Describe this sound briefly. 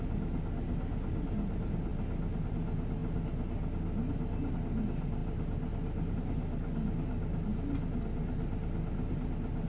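Isuzu Erga Mio city bus's diesel engine running steadily, with no change in pitch.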